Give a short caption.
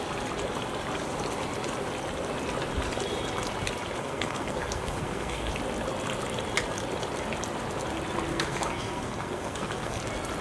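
Thick fish curry simmering in an aluminium kadai, a steady bubbling with many small scattered pops.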